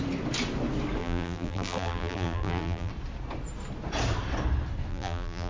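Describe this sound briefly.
Airport terminal ambience: a steady low rumble with a few sharp knocks and clacks.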